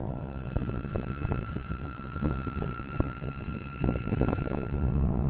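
B-2 Spirit stealth bomber taxiing, its four General Electric F118 turbofan engines making a low rumble under a steady high whine; the whine fades out shortly before the end.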